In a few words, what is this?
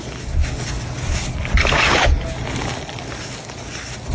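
gym chalk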